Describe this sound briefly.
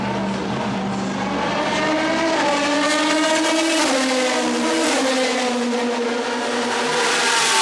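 Porsche 991 RSR GTE race cars' naturally aspirated flat-six engines at full throttle, the pitch climbing through each gear and dropping back at every upshift as the cars pass and pull away.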